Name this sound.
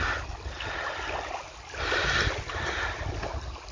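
lapping water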